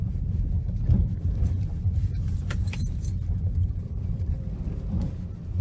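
Low rumble of a car driving slowly along a rough road, heard from the moving vehicle, with a few brief rattles about two and a half seconds in. The sound cuts off abruptly near the end.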